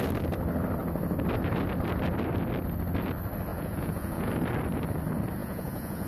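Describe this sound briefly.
Single-engine turbine helicopter flying in and landing.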